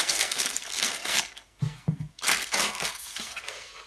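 Clear plastic bag crinkling in bursts as a small metal box is slid out of it, with a brief low thump about two seconds in.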